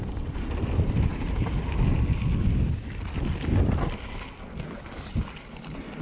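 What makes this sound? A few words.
wind noise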